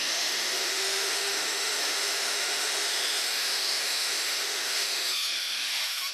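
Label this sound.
circular saw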